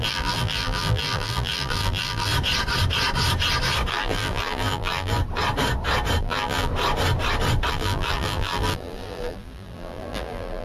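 Hand file worked back and forth across a steel piece clamped in a vise, in a fast, even rhythm of about three to four strokes a second. The filing stops about two-thirds of the way through.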